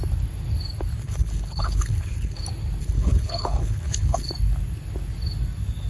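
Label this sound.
insect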